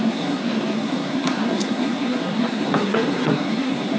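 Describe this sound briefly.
Steady hiss of a TIG welding arc over a constant low hum.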